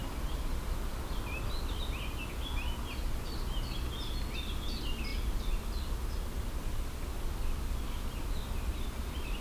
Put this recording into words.
The mellow spring wind playing with the leafes. Recorded in the early afternoon while walking at the Hoscheid Klangwanderweg - sentier sonore. Hoscheid, Wind in den Bäumen, Der sanfte Frühlingswind spielt mit den Blättern. Aufgenommen am frühen Nachmittag bei einem Spaziergang auf dem Klangwanderweg von Hoscheid. Hoscheid, vent dans les arbres, Le doux vent du printemps jouant avec les feuilles. Enregistré en début d’après-midi en promenade sur le Sentier Sonore de Hoscheid. Projekt - Klangraum Our - topographic field recordings, sound art objects and social ambiences